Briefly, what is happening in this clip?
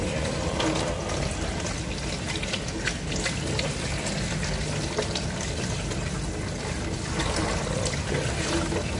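Water spraying steadily from a handheld shower head onto hair and draining into a salon wash basin during a hair rinse.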